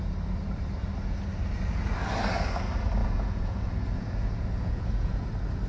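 Steady engine and road rumble of a moving car, heard inside the cabin, with a brief swell of rushing noise about two seconds in.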